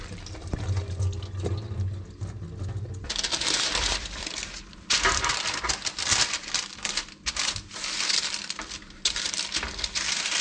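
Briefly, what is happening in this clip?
A kitchen tap runs onto baby potatoes in a mesh strainer in a stainless-steel sink, in two spells.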